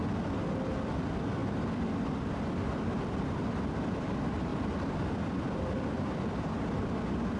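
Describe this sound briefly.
Steady low rumbling hum of Shinkansen trains at a station platform as the E926 East-i inspection train rolls slowly in beside a standing train.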